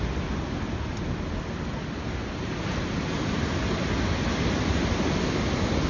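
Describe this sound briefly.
Rough sea surf breaking against a sea wall, a steady wash of noise with wind buffeting the microphone.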